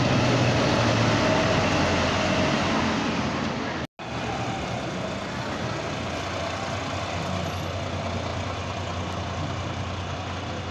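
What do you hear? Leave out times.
Keio city buses' diesel engines running as they move through a bus terminal and pull away, in several short clips joined by abrupt cuts.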